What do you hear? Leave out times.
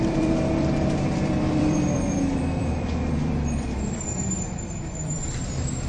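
Transit bus driving, heard from inside the passenger cabin.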